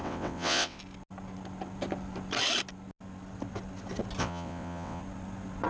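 A cordless drill backing out the housing screws of a garage door opener in two short whirs. It is followed by light clicks and a knock as the cover is handled and lifted off.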